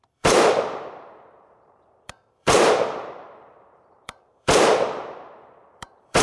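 Four rifle shots from an AR-15 with a 14.5-inch barrel firing .223 Remington 55-grain FMJ, about two seconds apart, each followed by about a second of echo fading away. Faint short clicks fall between the shots.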